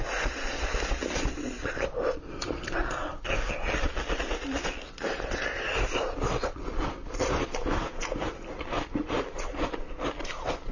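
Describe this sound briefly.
Biting and chewing a soft blue ice cream bar close to the microphone, with a dense run of small mouth clicks.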